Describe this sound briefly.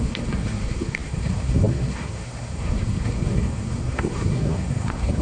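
Wind buffeting the microphone as a steady, uneven low rumble, with scattered light clicks and scuffs from walking over rock.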